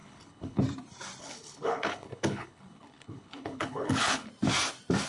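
Shirt fabric rustling and rubbing on a cutting table as hands fold and smooth it flat, in a series of quiet, short swishes.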